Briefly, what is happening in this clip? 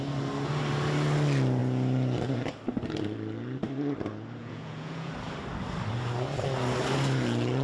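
Mitsubishi Lancer Evo IX rally car's turbocharged four-cylinder engine revving hard on a gravel stage, its pitch climbing and dropping again and again through gear changes, with surges of tyre and gravel noise.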